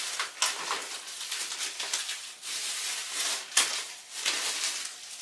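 Plastic bubble wrap crinkling and rustling in the hands as it is unwrapped, with several sharper crackles.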